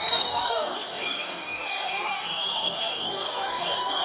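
Arena crowd murmur with long, steady whistles from the stands held over it, several overlapping, one sliding a little in pitch.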